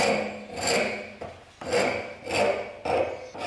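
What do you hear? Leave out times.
A wood lathe runs with a steady hiss as a hand chisel cuts a spinning wooden handle.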